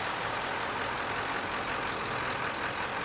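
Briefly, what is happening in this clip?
Heavy trucks' engines running steadily as tow trucks pass in a slow procession.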